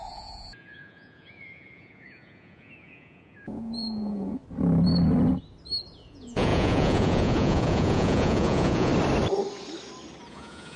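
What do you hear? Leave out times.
A run of wildlife sounds that switch abruptly from one to the next.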